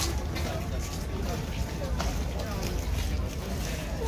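Voices of people talking in the background, over a steady low rumble.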